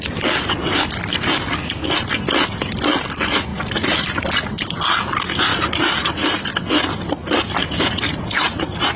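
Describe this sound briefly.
Close-up eating sounds: crisp crunching bites and chewing of a raw cucumber, with wooden chopsticks scraping and clicking against a glass bowl of saucy noodles. Many quick crunches and clicks follow one another steadily.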